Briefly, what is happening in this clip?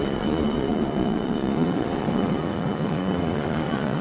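Red low-floor city tram, a Siemens Combino, passing close by: steel wheels running on the street rails with a rumbling roll and a thin, steady high whine.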